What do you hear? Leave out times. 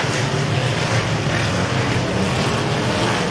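A pack of dirt-track modified race cars lapping together, their engines running hard in a loud, steady mixed drone.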